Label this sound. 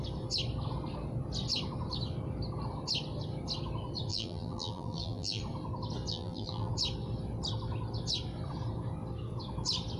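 birds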